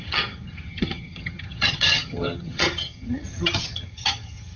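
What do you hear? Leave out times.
Steel plates, serving pots and ladles clinking and scraping as food is dished out, with a string of separate sharp metallic clinks.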